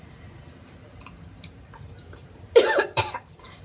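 A woman coughing during tongue scraping with a wire tongue cleaner: two harsh coughs close together about three seconds in, with faint small clicks around them.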